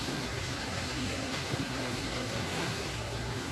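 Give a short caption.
Multirotor spraying drone in flight, its propellers giving a steady hum of several tones that waver slightly in pitch over a constant hiss.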